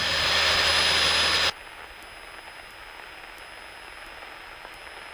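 Single-engine light aircraft's piston engine and propeller at full takeoff power, a steady rushing noise coming through the cockpit intercom and rising slightly, then cutting off abruptly about one and a half seconds in, leaving only a faint hiss.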